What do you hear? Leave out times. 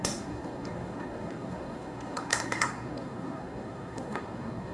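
A dozen or so sharp little metal clicks and taps, irregularly spaced, from a small screwdriver backing out the four screws of a laptop hard drive's metal mounting bracket.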